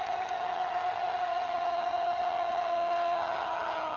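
A TV football commentator's long held shout, one unbroken cry that sags slightly in pitch, over crowd noise in the stadium. This is the drawn-out call that greets a goal as the ball goes into the net.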